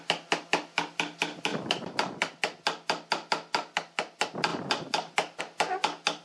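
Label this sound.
hammer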